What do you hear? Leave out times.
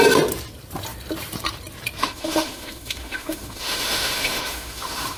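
Kitchen utensils clinking, knocking and scraping against pots and bowls during cooking.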